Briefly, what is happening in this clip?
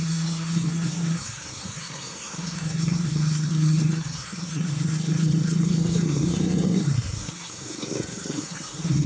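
Motorcycle engine approaching.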